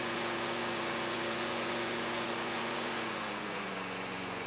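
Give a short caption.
A lawn mower's small single-cylinder engine, with soybean vegetable oil in its crankcase, starts and quickly rises to a steady running speed.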